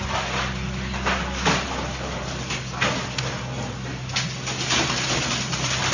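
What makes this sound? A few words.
excavator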